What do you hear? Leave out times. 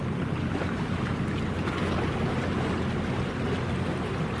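Steady low drone of the helicopter destroyer JS Kaga's gas-turbine propulsion as the ship passes, with a faint hum and no change in pitch.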